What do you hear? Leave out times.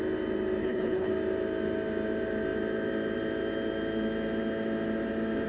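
Renault Clio Cup race car's four-cylinder engine at full throttle, heard from inside the cabin.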